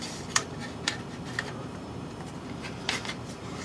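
Paper shims being worked by hand in behind a bandsaw's ceramic guide block: faint paper rustling with about five light, sharp clicks of the guide parts being handled.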